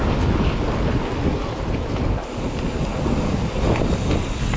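Wind buffeting the microphone: a heavy, steady low rumble.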